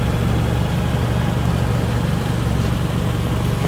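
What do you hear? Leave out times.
2017 Mitsubishi ASX's 2.0-litre MIVEC 4B11 inline-four idling steadily, heard from underneath the car by the exhaust.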